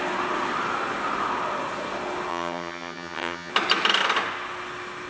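American engine lathe's geared headstock running, the sound easing off after about three seconds; then a quick run of sharp clunks and clatter as the speed-change gear levers are shifted.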